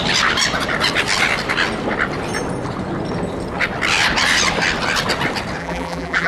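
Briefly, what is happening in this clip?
A flock of gulls calling.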